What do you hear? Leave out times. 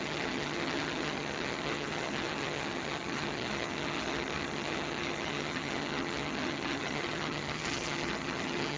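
WashTec SoftCare 2 Pro rollover car wash drying: the gantry's blowers run as a steady, loud rush of air while the gantry travels along the car.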